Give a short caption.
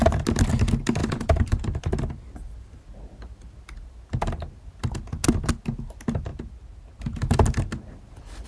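Typing on a computer keyboard: runs of rapid key clicks broken by short pauses, with a few louder single key strikes.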